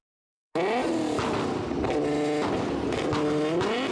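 Infiniti G-series sedan's V6 engine being revved hard again and again, its pitch climbing and dropping several times, with the exhaust popping and crackling as it spits flames. The sound cuts out for about half a second near the start.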